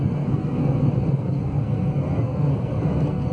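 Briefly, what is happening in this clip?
Steady low road and engine rumble inside the cabin of a car driving at speed on a highway.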